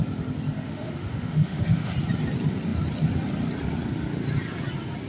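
Street traffic: motorcycle and car engines running past in a steady low rumble. A thin, high, wavering squeal joins in a little past the middle and keeps going.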